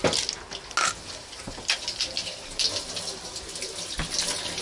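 Tap water running into a sink as something is washed, with several sharp knocks and clatters, the loudest about a second in.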